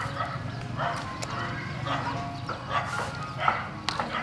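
Repeated short animal calls, a few every second, with a few sharp snips of scissors cutting tamarind stems.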